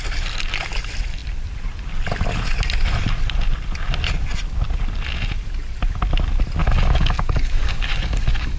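Wind buffeting the microphone in a steady low rumble, with water splashing against a kayak's hull in irregular bursts every second or two on choppy water.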